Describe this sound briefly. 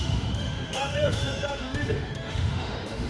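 A basketball dribbling and bouncing on a hardwood gym floor, with indistinct voices in a large echoing hall.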